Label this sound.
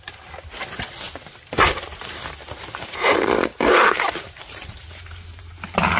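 dog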